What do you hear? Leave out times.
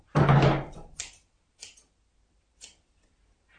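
Shiny lining fabric from a jacket rustling and swishing as it is shaken out and spread across a table, with dull thumps of hands and cloth on the tabletop. It comes in four short bursts.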